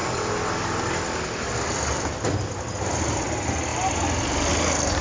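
A motor vehicle engine running steadily at idle: a continuous low rumble with street noise.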